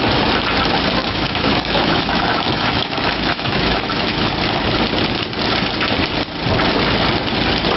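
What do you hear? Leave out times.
A fishing boat's engine running steadily under constant splashing of water, with scattered knocks.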